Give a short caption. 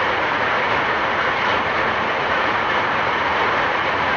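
Heavy downpour on the corrugated sheet-metal roof of a field's bench shelter: a steady, dense hiss of rain with no let-up.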